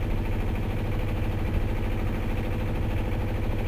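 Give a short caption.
A 26 ft yacht's engine running steadily under way, with a few knocks.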